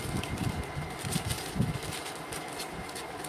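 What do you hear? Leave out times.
A plastic courier mailer crinkles and rustles as it is torn open and unpacked, with scattered knocks and clicks as the items are handled. A steady fan hum runs underneath.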